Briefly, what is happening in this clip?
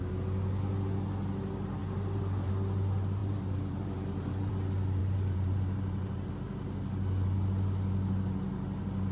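Lawn mower engine running steadily while cutting grass.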